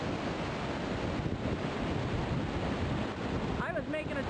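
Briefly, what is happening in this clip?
Flash-flood water rushing through a desert wash: a steady, dense churn of fast floodwater, with water pouring over a retaining wall.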